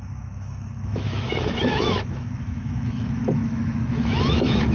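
Electric drive motor and gearbox of a Traxxas TRX-4 Blazer RC rock crawler whining as it crawls up a pile of rock, the whine rising in pitch twice as the throttle comes on, with a few sharp ticks.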